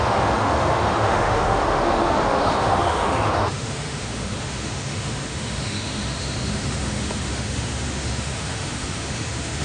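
Outdoor woodland ambience: a steady rushing noise that cuts off abruptly about three and a half seconds in, giving way to a quieter background with a few faint, high bird calls.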